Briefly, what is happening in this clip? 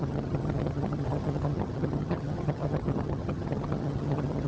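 Steady wind rushing over the microphone of a camera on a moving car, with a low rumble of tyre and road noise.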